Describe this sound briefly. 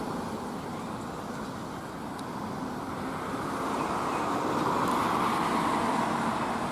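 Steady road traffic.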